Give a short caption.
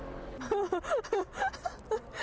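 A motor vehicle passes on the street.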